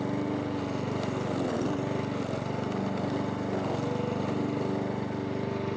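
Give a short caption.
Parkside PBM 132 B1 petrol lawn mower's 132 cc four-stroke engine running at a steady speed while mowing grass in mulching mode.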